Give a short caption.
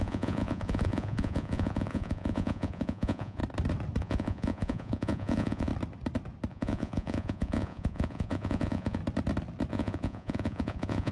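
Aerial fireworks bursting in a rapid, continuous barrage of bangs.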